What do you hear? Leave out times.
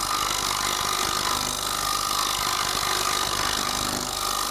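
Wood lathe spinning a wooden bowl blank while a round tungsten carbide cutter on a turning tool scrapes across it, a steady rasping cut as the blank is roughed to round and the bowl shape is formed. The cutting runs in several long passes with short breaks between them.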